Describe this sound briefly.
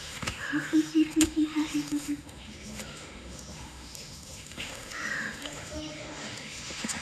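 Crows cawing and small birds chirping, faint.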